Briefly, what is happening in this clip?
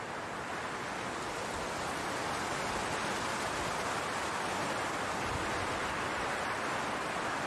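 Wind blowing across a field of tall grass, a steady rushing hiss with no distinct events.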